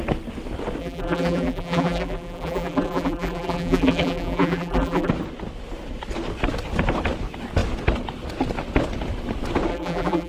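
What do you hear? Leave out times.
Mountain bike riding down a rough dirt and rock trail: tyres rolling and crunching over the ground, with constant irregular knocks and rattles from the bike. A steady low rumble of wind buffets the microphone.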